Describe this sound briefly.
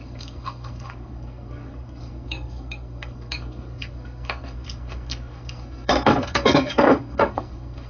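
Glass beer glass and bottles being handled while beer is poured: scattered small clinks.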